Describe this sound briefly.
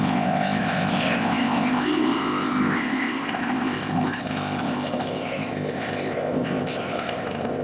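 The engine of a modified 4x4 off-road competition vehicle revs repeatedly as the car crawls over rutted dirt, its pitch rising and falling with each blip of the throttle.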